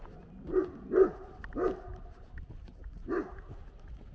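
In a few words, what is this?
dog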